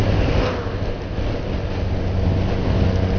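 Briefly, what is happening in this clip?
Suzuki GSX-R1000 K7's inline-four engine running at a steady cruising speed, with wind rushing over the microphone.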